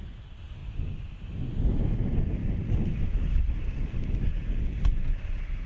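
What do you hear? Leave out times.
Wind buffeting the camera microphone.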